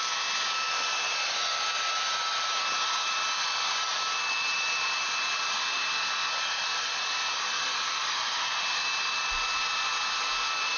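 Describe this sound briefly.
Hoover H-Free 500 cordless stick vacuum's motor, used as a handheld, switched into turbo mode.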